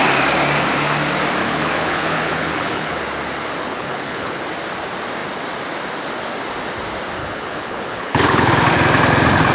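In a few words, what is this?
motor scooter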